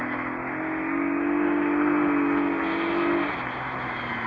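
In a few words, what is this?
car engine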